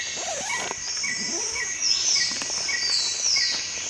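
Birdsong over a steady high chirring of insects: one bird repeats a short chirp about twice a second while other calls glide downward.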